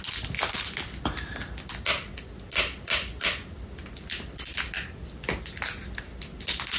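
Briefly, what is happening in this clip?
Pokémon card booster pack being handled.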